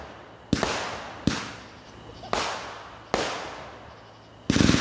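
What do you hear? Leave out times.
Consumer aerial fireworks firing a series of shots and bursts.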